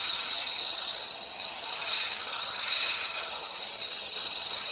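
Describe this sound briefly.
F-35B's Pratt & Whitney F135 jet engine running at low power on the ground, a high-pitched whine with rushing exhaust noise.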